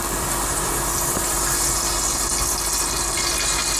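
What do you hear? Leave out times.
Cooking oil poured in a steady stream into a pot on the stove.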